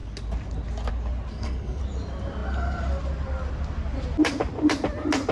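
Skipping rope slapping paving stones, with the thud of sneakers landing on each jump, about two a second, starting about four seconds in after a faint low background rumble.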